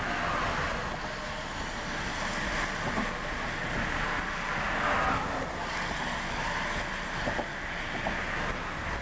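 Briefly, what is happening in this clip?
Steady road noise of a moving vehicle.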